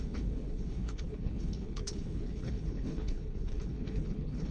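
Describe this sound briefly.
Airliner cabin noise: a steady low rumble of engines and airflow heard from inside the passenger cabin.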